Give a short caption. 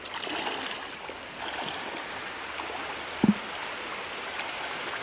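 Water sloshing and splashing as people wade through shallow muddy water, over a steady running-water background.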